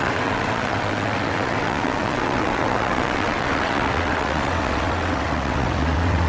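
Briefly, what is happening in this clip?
Steady rumble of passing vehicles.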